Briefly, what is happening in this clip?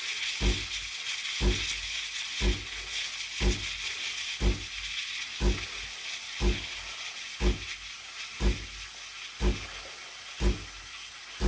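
Steam hissing from a DeLonghi Dedica EC685's steam wand submerged in milk in a stainless steel pitcher, heating the milk.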